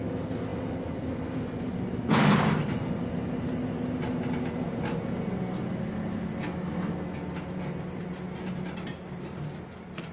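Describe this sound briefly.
Mobile crane's diesel engine running steadily under load while it holds a suspended locomotive body, with a few sharp knocks.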